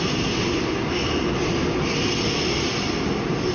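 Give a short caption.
Seoul Subway Line 5 train pulling out of the station.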